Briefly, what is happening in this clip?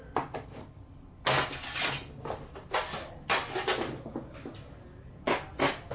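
Scattered clicks and short scraping rustles of card boxes being handled and moved on a counter.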